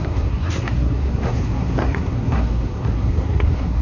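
Footsteps of a person walking through a garden: scattered soft steps and small clicks over a steady low rumble of handling or wind noise on the microphone.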